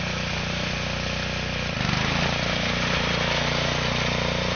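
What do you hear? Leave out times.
Garden tractor's single-cylinder Tecumseh snowblower engine running steadily through an open upright exhaust stack.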